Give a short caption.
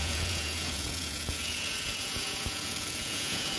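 Welding arc of a CLOOS CAL 120/30 linear seam welder burning along the seam: a steady, crackling hiss.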